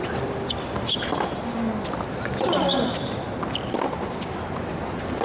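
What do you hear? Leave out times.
Tennis point in play.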